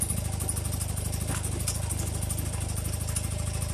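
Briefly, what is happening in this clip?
Carbureted motorcycle engine running while riding, heard through a phone mounted on the handlebars.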